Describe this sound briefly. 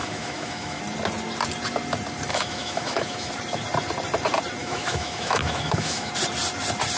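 Hard plastic center console of a Honda Prelude being handled and set into place: scattered clicks and knocks of plastic.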